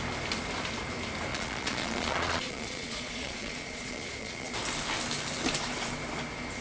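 Water sprinkled over a freshly repotted plant, splashing on the leaves and potting mix with a steady rain-like patter that thins out for a couple of seconds midway.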